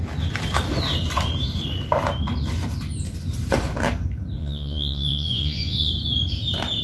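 A bird calling twice, each call a long, high, drawn-out note lasting about two seconds, over a few soft clicks and rustles.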